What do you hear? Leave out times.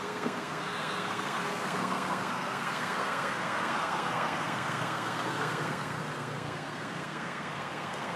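Steady road traffic noise, a constant hum of passing vehicles with no single one standing out.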